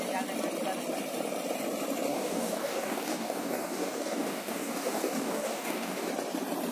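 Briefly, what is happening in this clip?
Water rushing and splashing steadily as it pours into a muddy irrigation pit beside rice paddies.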